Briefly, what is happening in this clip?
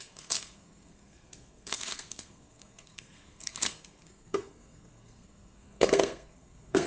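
Thin clear plastic bag crinkling in short bursts as it is opened and the spinning-top parts are pulled out.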